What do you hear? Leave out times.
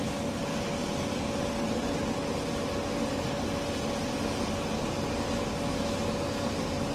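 Ship's machinery running: a loud, steady drone with a constant hum.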